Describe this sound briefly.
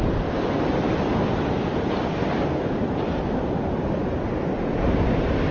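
Ocean surf breaking and washing in, rising and falling in waves, with wind buffeting the microphone.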